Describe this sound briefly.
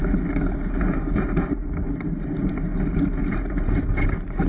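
Wind buffeting an outside-mounted camera's microphone over the rumble of a truck and empty trailer on the road, with scattered small knocks and rattles.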